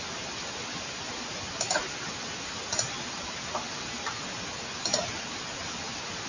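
Computer mouse clicks against near silence. There is a quick pair about two seconds in, a single click about three seconds in, and another quick pair about five seconds in.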